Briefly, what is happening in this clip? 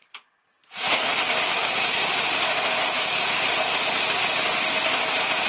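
A few light clicks and knocks of handling.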